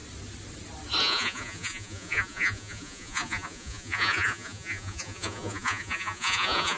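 A cat eating dry cat biscuits from a metal bowl: faint, irregular crunches and clicks as she chews.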